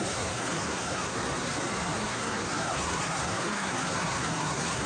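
Flowing stream water, a loud, steady rush.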